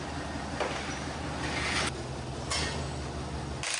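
Forklift engine running steadily under load, with a few sharp metal clanks from the chain and forks against the engine block. Near the end the engine sound drops away and a loud hiss takes over.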